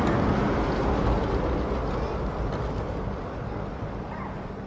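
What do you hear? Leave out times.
Motorised tourist road train driving past at close range, its engine humming.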